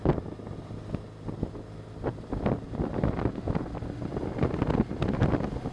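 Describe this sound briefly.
Wind buffeting a motorcycle rider's camera microphone in irregular gusts, over the faint steady hum of the motorcycle's engine.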